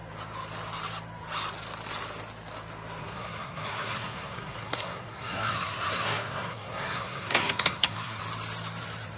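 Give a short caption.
RC scale crawler truck's electric motor and gears whining steadily at crawling speed. Scattered clicks and knocks from the tyres and chassis bumping over the logs.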